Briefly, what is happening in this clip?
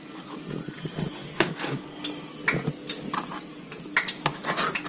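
Long knife cutting a tripletail fillet into chunks on a plastic cutting board, the blade clicking and tapping against the board at irregular intervals.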